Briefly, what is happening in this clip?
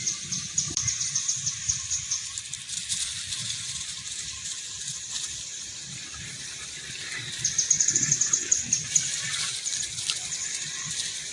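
A small bird repeating short, high-pitched trilling calls.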